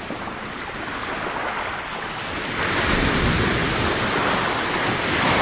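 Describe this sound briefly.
Small ocean waves breaking and washing up the beach. The surf rises and falls.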